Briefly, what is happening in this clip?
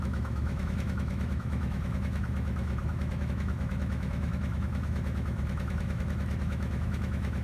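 1959 Ford Thunderbird's V8 idling steadily.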